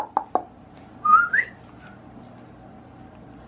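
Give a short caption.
Five-week-old puppy giving short high squeaks and whimpers while mouthing a hand.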